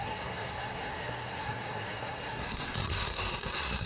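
A steady hum with a faint whine, then about three seconds in a MIG welding arc strikes and crackles steadily and loudly: an ESAB Rebel 235 MIG welder running wire into 10-gauge steel subframe connector.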